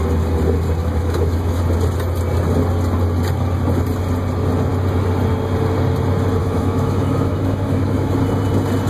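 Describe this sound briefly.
Off-road haul truck's diesel engine running steadily, heard from inside the cab on a rough dirt road.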